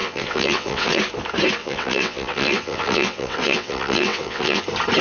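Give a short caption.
Old stationary diesel 'black engine' with a heavy flywheel running steadily, its firing strokes beating at an even, regular rhythm.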